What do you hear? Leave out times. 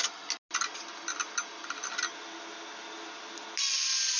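Stainless-steel sheet parts, rod and wire mesh being handled and fitted, giving scattered light metal clicks and knocks.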